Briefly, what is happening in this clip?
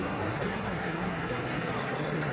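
Busy city intersection traffic: motorcycles, cars and a truck passing close by, with a steady mix of engine hum and tyre noise.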